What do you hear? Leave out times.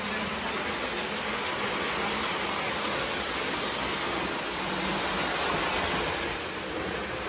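O gauge model trains running around the layout: a steady rolling rumble of wheels on the track, with small swells.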